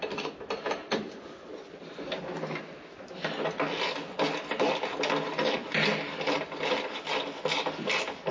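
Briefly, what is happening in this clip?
Hand socket ratchet clicking in quick runs of strokes as nuts are run down onto the aftercooler housing studs.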